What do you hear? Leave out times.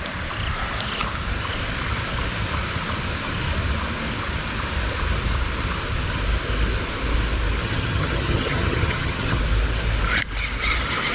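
Creek water running steadily, with low wind rumble on the microphone.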